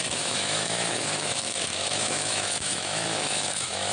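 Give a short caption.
iPower EH40 40cc four-stroke brush cutter running under load, its nylon-line trimmer head cutting through grass and weeds. The engine speed rises and falls again and again as the throttle is worked.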